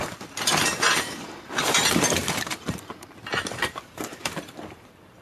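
Irregular scraping and clinking on rubble and rusted sheet metal, in several short bursts that fade out near the end.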